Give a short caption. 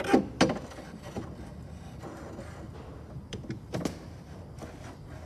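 Cessna 150 nose gear oleo strut knocking and rubbing against its airframe mount as it is worked into place by hand.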